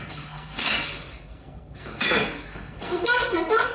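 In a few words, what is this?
blowing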